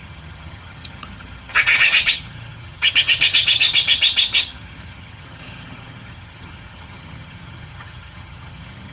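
A stylus scratching on a drawing tablet while drawing wavy scalloped lines. There are two runs of rhythmic strokes at about eight a second: a short one about one and a half seconds in and a longer one a second later. A faint steady low hum lies underneath.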